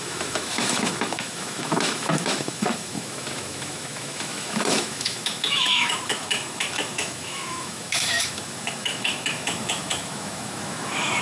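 Smartphone camera shutter clicking again and again in quick runs as photos are taken, with a faint kitten mew in between.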